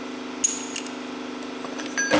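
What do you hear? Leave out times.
Steel cups and adapters of a hub bearing press tool clinking and knocking together as they are handled and taken apart.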